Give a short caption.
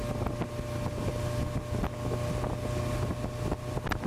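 Motorboat engine running steadily at towing speed, a constant low drone, with wind buffeting the microphone.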